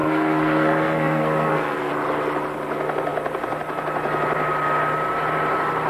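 Military helicopter running close by, a steady engine and rotor drone, briefly dipping in level about one and a half and three and a half seconds in.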